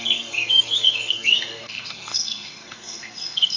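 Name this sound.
bird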